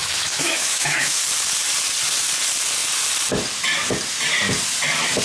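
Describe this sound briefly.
Sliced meat sizzling loudly in hot oil in a large wok as it is stirred with a metal spatula.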